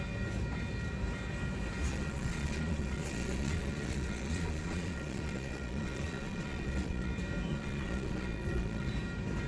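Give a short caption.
Yellow ballast cars of a freight train rolling past close by: a steady rumble of steel wheels on the rails, with scattered clicks and a thin steady ringing tone above it.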